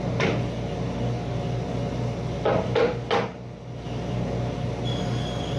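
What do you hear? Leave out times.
Steady hum of running workshop machinery, with a few sharp knocks of wooden boards being set down and shifted on the steel table.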